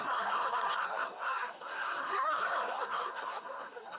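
Loud laughter from a small audience, several voices overlapping, loudest at first and fading toward the end.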